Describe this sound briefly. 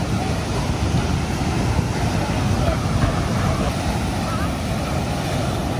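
Ocean surf breaking on a sandy beach, mixed with wind buffeting the microphone, a steady noise heaviest in the low end.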